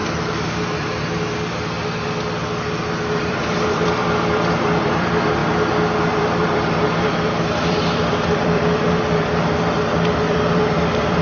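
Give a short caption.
A vehicle's engine running at a steady speed with a constant hum while driving slowly.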